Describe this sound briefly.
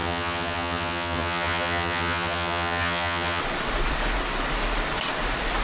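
Steady rushing of a rocky mountain stream, an even hiss of flowing water.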